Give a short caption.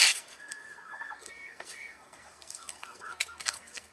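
Birds chirping, with many short repeated calls and some falling ones, and scattered sharp knocks and clicks.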